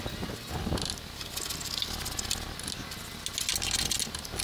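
Paintbrush bristles scratching and dabbing as Hammerite Kurust rust converter is brushed onto bare, ground-back steel of a van's sliding-door step: a run of short, scratchy strokes, busiest about a second in and again in the second half.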